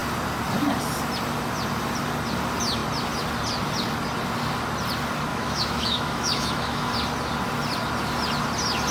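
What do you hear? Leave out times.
A flock of house sparrows chirping: many short, quick chirps throughout.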